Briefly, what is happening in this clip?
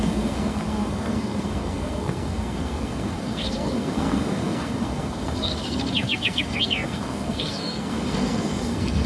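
Small birds calling.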